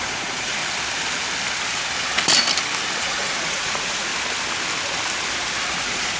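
One sharp wet slap about two seconds in, followed by a few small knocks: a big tambaqui flapping on a wet fish-landing mat. A steady hiss runs underneath.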